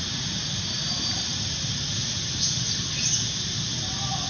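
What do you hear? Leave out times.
Steady, high insect chorus.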